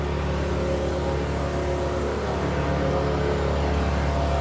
Sound effects > Other mechanisms, engines, machines
woodchipper in use . about 5 minutes processing medium sized brush, branches, small logs. recorded with iphone app.
logging, machinery, MOTOR, woodchipper